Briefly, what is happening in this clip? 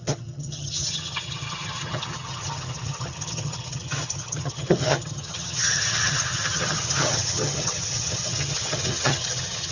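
Pieces of fresh pike sizzling in hot oil in a frying pan, with a couple of light knocks as the pieces go in.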